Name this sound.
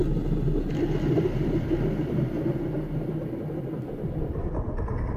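ambient rumble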